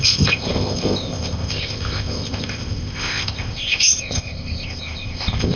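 Birds in an aviary chirping and calling: scattered short, high chirps, with one louder sharp call about three and a half seconds in.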